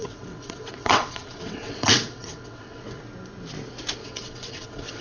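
Baseball trading cards being handled and sorted by hand: faint rustling and light clicks of card stock, with two sharp snaps a second apart, a little over half a second in.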